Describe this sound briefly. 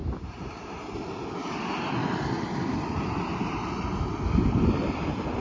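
Screw-on gas-canister backpacking stove burning steadily under an aluminium pot, heating water.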